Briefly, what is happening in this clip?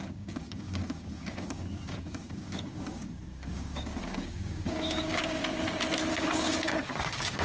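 Epson L3150 inkjet printer printing a nozzle check page.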